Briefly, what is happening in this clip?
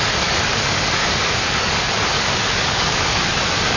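Mountain stream rushing over stones.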